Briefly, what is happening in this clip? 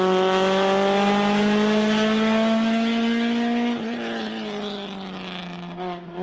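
Classic racing car engines running hard under acceleration up a hill, passing one after another.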